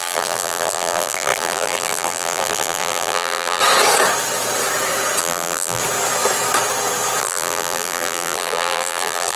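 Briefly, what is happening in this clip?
A LEGO machine's electric motors and plastic gears running, a steady whirr with frequent clicks and clacks of moving plastic parts.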